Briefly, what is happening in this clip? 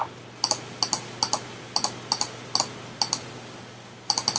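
Sharp clicks of a computer mouse button.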